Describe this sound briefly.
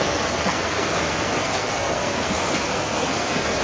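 Shallow river running over a stony bed in a steady rush of water.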